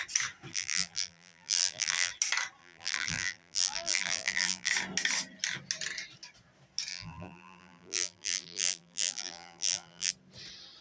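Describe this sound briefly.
Aerosol spray paint can hissing in short bursts.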